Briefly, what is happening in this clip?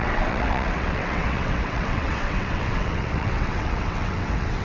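Road traffic noise: a steady hum of passing cars.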